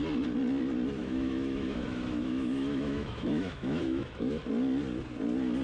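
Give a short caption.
Dirt bike engine revving hard under load on a steep rocky climb.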